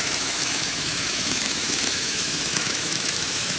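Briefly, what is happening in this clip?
N gauge model train (MicroAce Keio 9000 series) running on superelevated track, its metal wheels on the rails making a steady, high hiss with faint clicks.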